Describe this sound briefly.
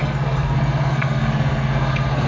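EMD two-stroke diesel engine of a WDP-4D locomotive working under power as it pulls a train out of a station, a deep steady drone growing louder as it approaches.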